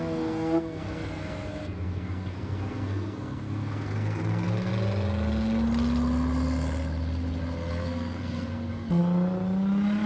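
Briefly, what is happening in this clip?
Several sports cars pulling away one after another, engines revving and accelerating hard through the gears, with several rising sweeps in pitch that drop back at each shift. The sound breaks off abruptly a few times between cars.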